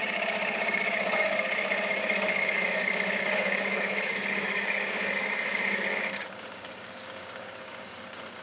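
A parting tool cutting into a spinning wooden goblet stem mounted off-center on a wood lathe, a loud steady cutting noise over the lathe's running. About two-thirds of the way through the tool is lifted off and the cutting noise stops abruptly, leaving only the quieter sound of the lathe still spinning.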